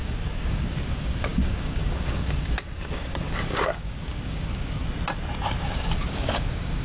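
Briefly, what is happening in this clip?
Cooking gear being handled beside a wood campfire: scattered knocks, clinks and scrapes of pans and utensils, with the fire crackling, over a steady low rumble.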